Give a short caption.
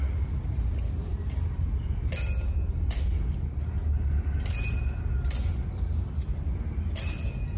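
Metal thurible (incense censer) being swung on its chains.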